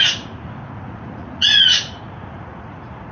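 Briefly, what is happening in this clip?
African grey parrot calling.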